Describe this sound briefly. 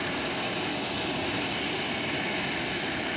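Bombardier CRJ-200's twin rear-mounted GE CF34 turbofans running at taxi power: a steady jet roar with a high whine.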